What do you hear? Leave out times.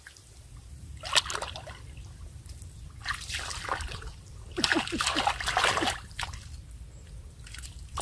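Muddy water sloshing and splashing in irregular bursts as legs and hands move through a shallow mud pool, with wet squelching of mud.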